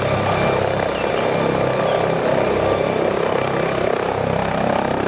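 MD Explorer helicopter hovering: steady rotor noise with a thin high turbine whine, holding even throughout.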